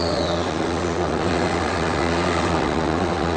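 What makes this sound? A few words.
machinery noise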